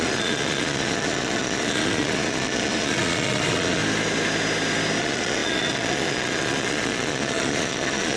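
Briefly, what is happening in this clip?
LS MT125 compact tractor's diesel engine running steadily while its front loader works.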